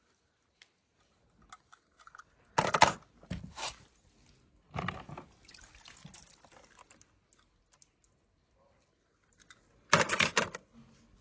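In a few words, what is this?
water splashing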